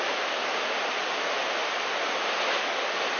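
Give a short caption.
Ocean surf breaking on the shore below, a steady wash of noise throughout.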